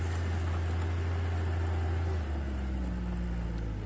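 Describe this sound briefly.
Komatsu D37P crawler bulldozer's diesel engine running steadily at working speed.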